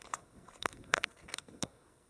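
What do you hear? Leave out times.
Mountain bike rolling over a loose gravel and stone trail: tyres crunching on stones, with scattered sharp clicks and knocks from the bike rattling over the rough ground.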